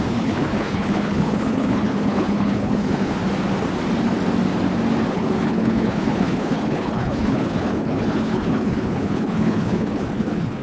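Center console boat engines running, a steady drone over rushing water and waves, with wind on the microphone. The sound eases off near the end.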